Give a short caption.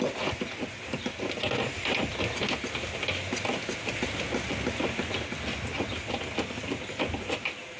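Hands working at a Cadillac Escalade liftgate's plastic trim and rubber seal: scattered clicks, taps and rustling.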